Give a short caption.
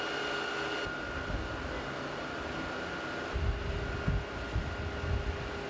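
Fire engine running steadily with its water pump engaged, giving a constant whine over the engine noise. The level jumps several times where the footage is cut.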